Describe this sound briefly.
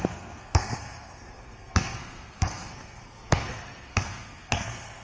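Basketball being dribbled on a hardwood gym floor: about fourteen sharp bounces at a steady walking-pace rhythm, each echoing briefly in the hall.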